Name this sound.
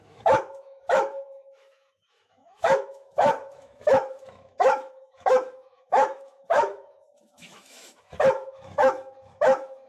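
dog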